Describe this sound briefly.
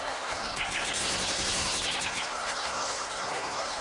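Steady rain with small birds chirping now and then.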